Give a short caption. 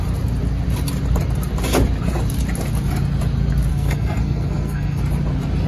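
A wire being tugged and pulled through a vehicle's cab wiring.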